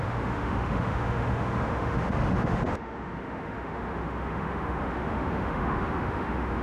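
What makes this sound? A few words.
traffic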